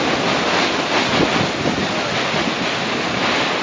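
Steady noise of a heavy rainstorm and muddy flash-flood runoff pouring off the slickrock, with wind buffeting the microphone.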